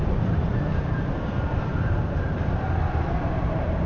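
Steady low rumble of outdoor city background noise, traffic and crowd blended together, with faint drifting tones above it.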